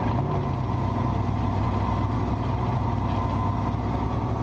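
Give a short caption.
Dirt-track race car engine running steadily at low revs, heard from inside the cockpit as the car rolls slowly in line behind other race cars.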